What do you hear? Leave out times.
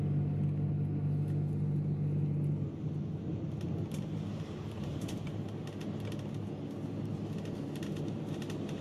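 Route bus driving, heard from inside the passenger cabin.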